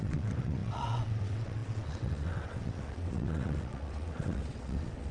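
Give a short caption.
Steady low wind rumble on the microphone.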